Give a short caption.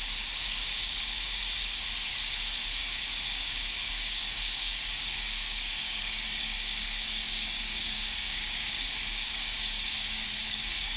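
Single-engine Cessna's piston engine and propeller running steadily in low flight, with heavy wind rush and buffeting on the outside-mounted camera.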